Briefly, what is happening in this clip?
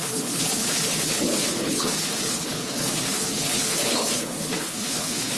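Egg noodles and vegetables sizzling as they are stir-fried in a wok. A metal spatula scrapes and clacks against the wok again and again.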